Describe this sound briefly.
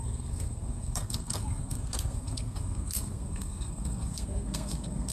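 Scattered small metallic clicks and ticks of a Husqvarna chainsaw's chain and a clamp-on hand-crank chain sharpener as the chain is advanced link by link and the jig is set.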